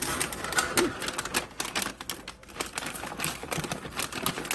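Stiff paper crinkling and crackling in quick, irregular clicks as a smoked beef chuck roast is folded up in it by gloved hands.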